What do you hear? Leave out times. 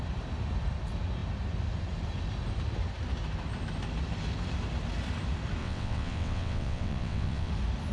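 Freight train's cars rolling past at a distance: a steady low rumble, without a break.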